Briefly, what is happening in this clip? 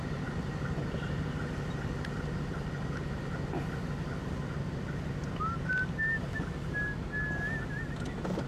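Car engine running steadily, heard from inside the cabin.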